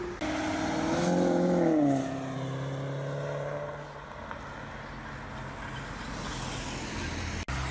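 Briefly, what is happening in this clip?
Supercar engines revving and accelerating, in several short cut-together clips.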